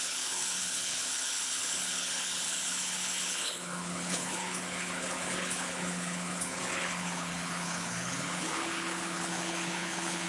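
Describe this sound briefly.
Busellato Jet CNC machining centre routing a wooden door panel: a steady machine whine over the hiss of cutting.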